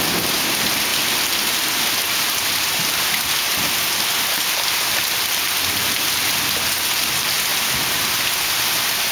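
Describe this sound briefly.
Heavy rain falling steadily in a thunderstorm.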